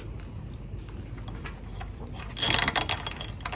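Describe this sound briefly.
Light metal handling sounds as a mower's toothed drive pulley is worked loose by hand.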